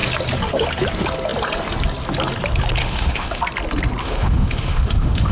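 Seawater dripping and trickling from a landing net lifted out of the sea, under a low rumble that gets louder in the last second and a half.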